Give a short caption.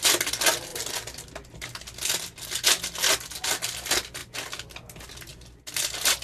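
2022 Select NFL hobby card packs and box wrapping being torn open and crinkled by hand, in irregular runs of crackling.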